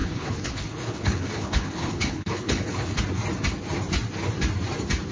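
10 hp International Harvester Type M single-cylinder engine running under load with a regular beat of roughly three to four knocks a second. It is driving a 30-inch Meadows grist mill grinding white corn, and the mill adds a steady grinding rumble.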